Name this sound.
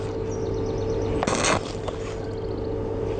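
arc welding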